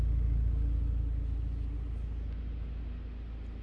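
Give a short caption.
A 2000 Toyota Camry's 2.2-litre four-cylinder engine idling steadily, heard first as exhaust rumble at the tailpipe.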